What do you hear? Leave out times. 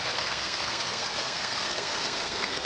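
O scale model trains running on two-rail track: a steady hiss and rumble of metal wheels rolling on the rails, with a brass steam locomotive passing close by mid-way.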